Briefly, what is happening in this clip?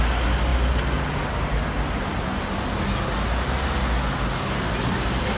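Road traffic running past.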